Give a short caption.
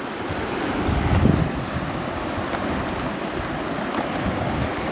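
Sea waves washing steadily against shoreline rocks, with wind buffeting the microphone in a few low gusts.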